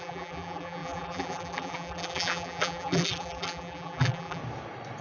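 Scattered light clicks and knocks from handling on a repair bench, with the loudest knock about three seconds in and another a second later, over a faint steady hum.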